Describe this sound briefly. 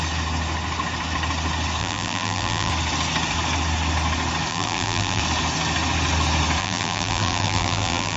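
Kubota DC-70G Pro rice combine harvester working through the crop.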